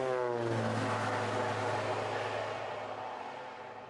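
Crop-dusting airplane's engine passing close by, loud at first, its pitch sliding down and its sound fading as it flies away.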